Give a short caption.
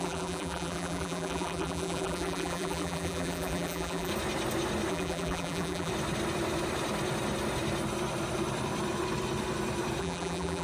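Metal-turning lathe running steadily with a piston spinning in its four-jaw chuck: an even hum of the motor and gearing that holds constant throughout.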